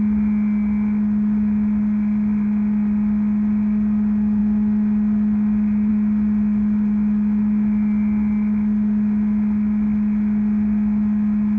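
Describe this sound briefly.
Bixler RC plane's electric motor and pusher propeller running at a steady cruise, heard through the onboard camera as an unchanging hum.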